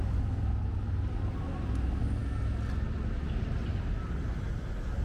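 City street traffic: a steady low rumble of passing vehicles, loudest in the first half.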